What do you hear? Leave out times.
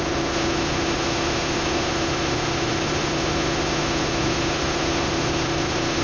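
Steady electrical hum: one unchanging tone with a few fainter ones, over constant hiss. The tape carries no game sound, only this noise.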